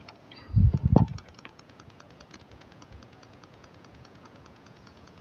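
A pot of sugar and water heating on a gas flame for syrup. About half a second in there are a few low knocks of the silicone spatula against the pot. After that comes a faint, fast, even ticking from the heating pan as the water works toward a boil.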